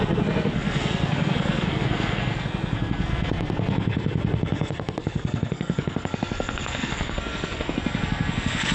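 RAF CH-47 Chinook tandem-rotor helicopter flying a display overhead, its rotor blades beating in fast, rhythmic pulses. The beat swells louder about halfway through, eases, and builds again near the end as the helicopter banks.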